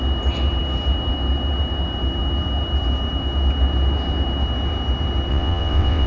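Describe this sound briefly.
Steady low rumble with a faint, thin, high-pitched tone held level over it.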